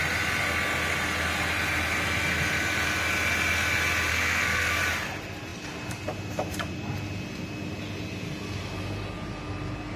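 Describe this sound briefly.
Richpeace automatic single-head sewing machine at work.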